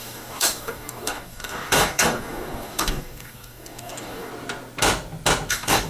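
Steel drawer of a U.S. General five-drawer tool cart sliding in and out on its metal slides, with several sharp clicks and knocks, the loudest about one and a half seconds in. The click is the sign that the drawer has latched into its slide channels.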